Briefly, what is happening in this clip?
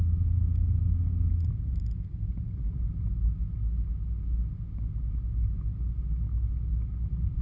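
Car cabin road noise while driving: a steady low rumble of engine and tyres that swells and eases with speed.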